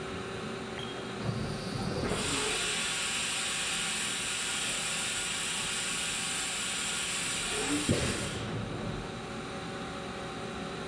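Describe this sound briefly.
A 2012 Haas VF-2 CNC vertical mill running behind its closed enclosure.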